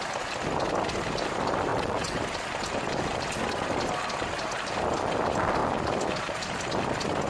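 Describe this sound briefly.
Small single-cylinder stationary engine running steadily, a fast even patter, with voices in the background.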